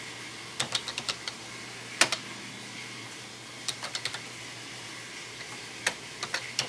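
Keys typed on a Tandy Color Computer 2 keyboard: short runs of key clicks with pauses between them, and a single sharper keystroke about one and a half seconds in and another near the end. A steady background hum runs under it.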